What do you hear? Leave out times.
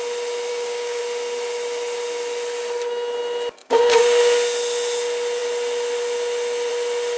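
Metal lathe running with a steady mid-pitched hum and whine.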